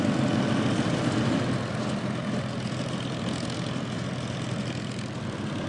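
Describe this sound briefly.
P-47 Thunderbolt's Pratt & Whitney R-2800 radial piston engine running at low power on the ground, with the propeller turning.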